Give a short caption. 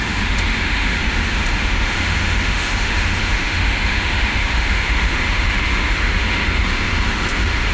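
Steady machinery noise: a low rumble with hiss and a faint constant hum, with a few faint clicks.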